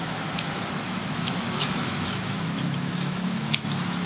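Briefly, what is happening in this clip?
Close-up eating sounds: chewing, and fingers working rice on a plate, heard as many small clicks and smacks. Under them a low steady rumble grows louder.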